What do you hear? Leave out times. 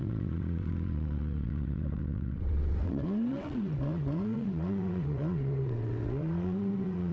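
Yamaha snowmobile engine, ridden under changing throttle.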